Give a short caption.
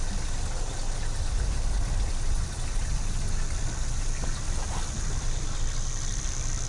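Wind buffeting the microphone in a steady low rumble, with water lapping against the hull of a small boat sitting on the water and a faint steady high hiss behind it.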